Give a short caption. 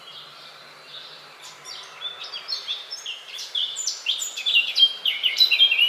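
A songbird singing: rapid, varied chirps and short sliding notes in two bouts.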